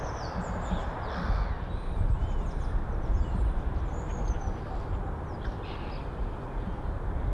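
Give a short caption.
Birds calling.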